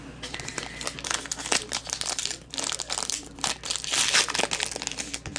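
Foil wrapper of a trading-card pack crinkling as hands handle it and pull it open, a dense run of crackles starting about half a second in.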